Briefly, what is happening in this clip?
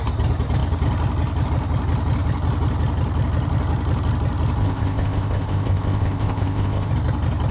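Air-cooled Evolution V-twin of a 1999 Harley-Davidson Sportster 1200C being started. First come faint clicks and knocks.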